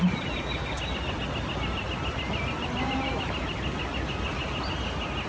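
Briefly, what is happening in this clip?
Goats bleating.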